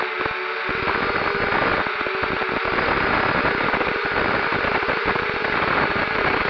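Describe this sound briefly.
Brushless motors and propellers of a ZMR250 racing quadcopter, picked up by its onboard camera: a steady whine, its pitch wavering with the throttle, under a hiss of wind and vibration.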